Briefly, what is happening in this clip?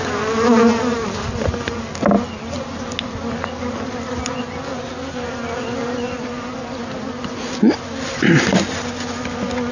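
Honeybees humming around an open hive, a steady buzz with a low drone and its overtone.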